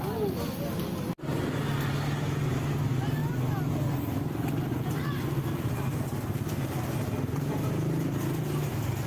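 A steady low motor hum with indistinct background voices. The sound cuts out for an instant about a second in.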